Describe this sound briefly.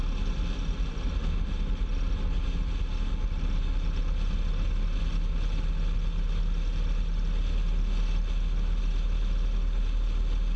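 Touring motorcycle's engine running steadily at road speed, heard from a camera mounted on the bike, under a constant rush of wind and road noise.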